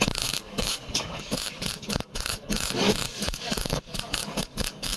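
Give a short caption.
MIG welding torch crackling and spitting as it lays a bead along a seam in thin sheet steel, the arc starting and stopping in an irregular run of crackles.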